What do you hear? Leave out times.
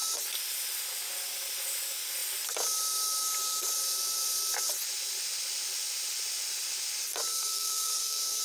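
Heat gun blowing with a steady hiss, used to soften delaminating wood veneer so it can be peeled off. A faint whine comes and goes several times, and a few sharp clicks sound.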